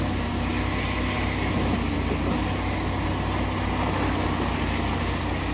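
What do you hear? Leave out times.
Komatsu PC450LC excavator's diesel engine running steadily under hydraulic load, with a heavy dump truck idling alongside; the engine note shifts as the machine swings and works.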